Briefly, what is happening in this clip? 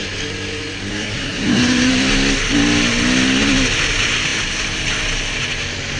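KTM enduro motorcycle engine heard from on the bike while riding a rough lane.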